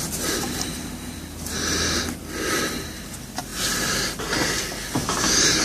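A person breathing audibly close to the microphone, about five breaths in a row, each a soft hiss of roughly half a second.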